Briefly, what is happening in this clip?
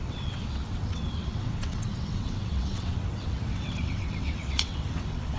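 Small birds chirping in short repeated phrases over a low steady rumble, with a few sharp ticks.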